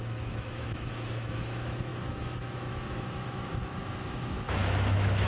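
Outboard motor running at speed as the boat planes across the lake, a steady engine hum mixed with wind noise on the microphone and rushing water. Near the end the sound jumps suddenly to a louder wind and water rush over the engine.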